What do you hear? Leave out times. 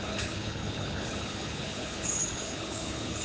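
CNC turn-mill machine (DMG Mori NTX2000) running: a steady mechanical hum with several held tones.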